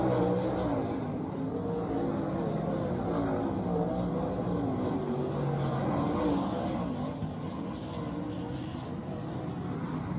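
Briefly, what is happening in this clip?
A pack of 410 winged sprint cars racing, their methanol-burning 410-cubic-inch V8 engines revving up and down through the turns.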